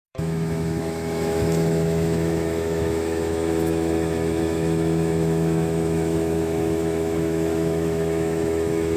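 Motorboat engine running steadily at cruising speed, a constant drone with the rush of water and wind around the hull; it starts less than half a second in.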